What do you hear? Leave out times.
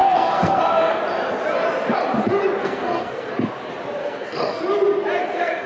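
Basketball game sounds in an echoing gym: spectators' voices and shouts, a ball bouncing on the hardwood, and short shoe squeaks.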